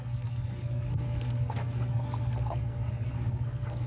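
Slowed-down slow-motion sound of a dog moving about on grass: scattered soft knocks over a steady low hum, with one sharp thump about a second in.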